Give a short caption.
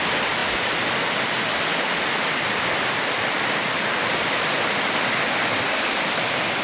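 Waterfall and the rocky cascades below it, water rushing steadily with an even hiss.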